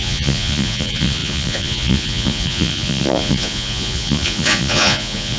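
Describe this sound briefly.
Beef steaks searing in hot fat in a nonstick frying pan, sizzling steadily with scattered small crackles.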